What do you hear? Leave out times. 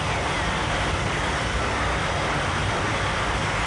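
Contact-miked angle grinder cutting into a car tire, mixed with a contact-miked calculator scraped across sandpaper: a loud, unbroken wall of amplified grinding noise with a faint wavering whine.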